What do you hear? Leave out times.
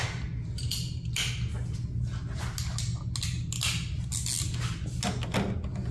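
Clicks and clinks of metal hand tools, with a socket ratchet clicking in short irregular runs as a bolt is run down into a motorcycle's fuel-tank mounting bracket.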